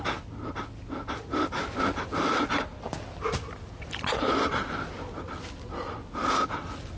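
A person breathing hard in irregular, noisy breaths, a few of them louder, about one and a half, two and a half, four and a half and six and a half seconds in.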